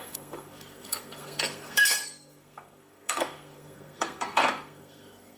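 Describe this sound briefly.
Metal kitchen utensils clinking and knocking against pans and containers.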